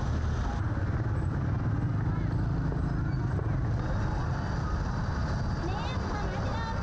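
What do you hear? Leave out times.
Busy street-market ambience: motorbike and tuk-tuk engines running steadily as they pass, with people's voices talking.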